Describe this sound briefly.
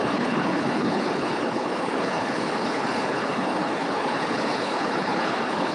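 Jet airliner engines running, a loud steady rushing noise.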